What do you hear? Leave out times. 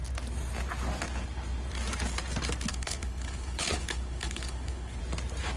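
Wooden sand flask from an aluminum lost foam casting being handled and tipped.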